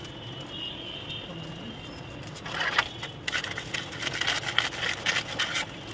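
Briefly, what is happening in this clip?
Epson L130 inkjet printer mechanism running: the print-head carriage travels along its rail.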